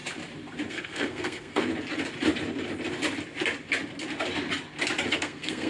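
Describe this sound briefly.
An indistinct voice without clear words, over frequent knocks and rustling from items being put into a refrigerator.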